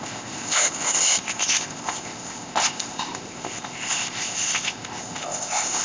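Paper packaging and bundled socks being torn open and rustled by hand: a few loud rips or crinkles about half a second in, a sharp snap about two and a half seconds in, then softer rustling of paper and knit fabric.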